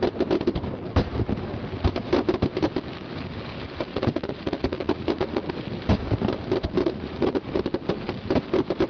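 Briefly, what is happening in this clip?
Fireworks display: aerial shells bursting in a rapid, unbroken string of bangs over continuous crackling.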